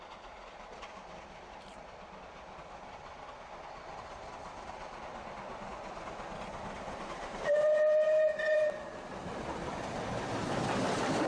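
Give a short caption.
Steam locomotive and its passenger coaches approaching and running past at speed. The sound builds steadily.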